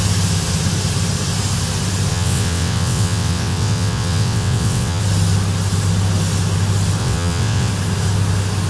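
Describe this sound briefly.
Compressed-air paint spray gun hissing steadily as it sprays metallic paint onto a car body.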